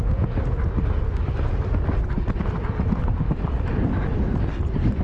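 Horse galloping, its hoofbeats pounding in a quick run of thuds, under a heavy low rumble of wind on the helmet-camera microphone.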